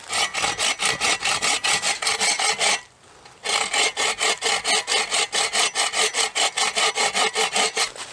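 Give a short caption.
Bow saw cutting through a barked wooden pole in two runs of quick, even back-and-forth strokes with a short pause between.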